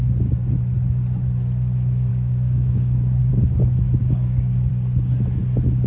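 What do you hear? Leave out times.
Steady low engine rumble from a large motor yacht under way at slow speed.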